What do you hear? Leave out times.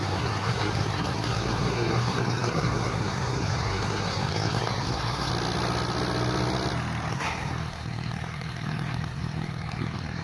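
Belarus tractor's diesel engine labouring hard as it pulls a heavily overloaded trolley, its pitch slowly rising and falling with the load.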